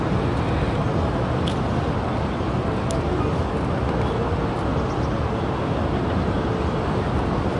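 Steady low outdoor background noise without a break, with a couple of faint ticks in the first half.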